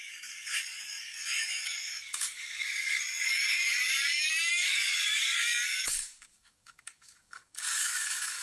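Die-cast model SUV's built-in light-and-sound unit playing an engine sound through its small speaker. It runs for a few seconds, then revs up in a rising whine, and cuts off with a click about five and a half seconds in. A second burst of the engine sound starts near the end.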